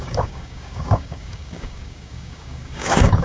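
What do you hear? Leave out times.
Baby guinea pigs scurrying and hopping in wood-shaving bedding: scattered rustles and scuffs.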